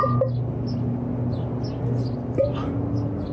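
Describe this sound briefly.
Steady low hum with faint chirping of small birds, broken a few times by short vocal grunts from a man exerting himself with a weight plate.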